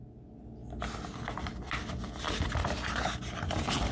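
Paper pages of a picture book being turned by hand: a soft rustle and crinkle that starts about a second in, with a few light clicks and one sharper snap near the middle.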